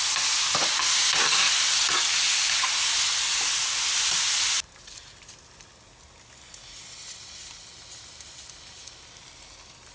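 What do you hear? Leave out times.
Chopped zucchini and onion sizzling in a frying pan, with a utensil scraping and knocking against the pan as they are stirred.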